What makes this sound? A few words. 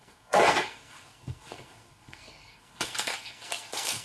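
plastic packet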